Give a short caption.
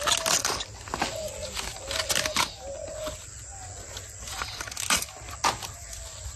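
Crisp cracks and snaps of outer leaves being torn off a freshly cut cabbage head by hand, coming in irregular bursts, a few of them loud.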